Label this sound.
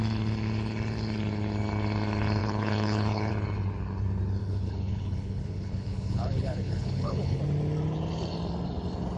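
car engine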